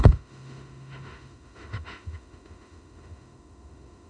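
Camera handling noise: two loud thuds close together as the recording device is grabbed and moved, followed by faint rustling and a couple of small clicks.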